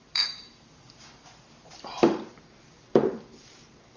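Two beer-filled pint glasses clinking once in a toast, a short high ringing chink. About two seconds later come two louder knocks a second apart as the glasses are set back down on the wooden table.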